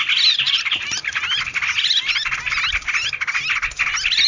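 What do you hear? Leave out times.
A noisy flock of yellow-vented bulbuls (trucuk) calling all at once, a dense, unbroken chatter of overlapping chirps, played as a lure call for trapping the species.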